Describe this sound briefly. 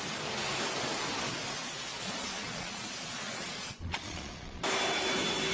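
Pressure washer spraying a jet of water onto a car's paintwork: a steady hiss over a low motor hum.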